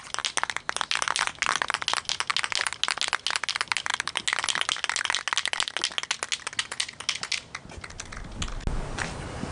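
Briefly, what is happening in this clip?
Aerosol can of Rust-Oleum Engine Primer shaken.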